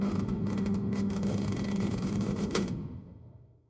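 Refrigerator's freezer fan running with a steady hum while a screwdriver turns the defrost timer with a series of clicks. A sharper click comes near the end, and the hum winds down to silence as the timer switches into defrost and the fan shuts off.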